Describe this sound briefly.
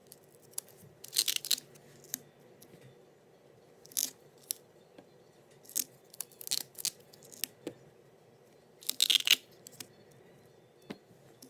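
Velcro hook-and-loop tape ripping apart and gripping as laminated picture cards are peeled off and pressed onto a Velcro strip. Many short rasping rips come at irregular intervals.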